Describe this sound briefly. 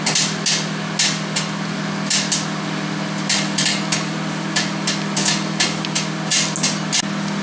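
Strawberry popcorn kernels popping in a cling-filmed glass bowl inside a running microwave oven.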